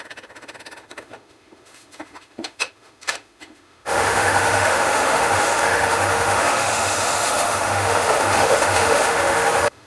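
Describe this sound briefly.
Drill press motor running steadily while the bit drills into a rosewood handle scale through the holes of a steel knife tang.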